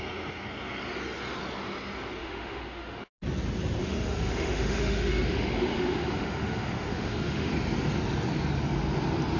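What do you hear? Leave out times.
Road traffic: large buses and trucks driving past, with engine rumble and tyre noise.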